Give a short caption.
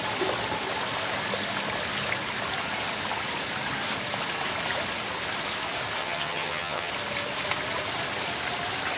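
Small waterfall and stream running over rocks: a steady rush and splash of water.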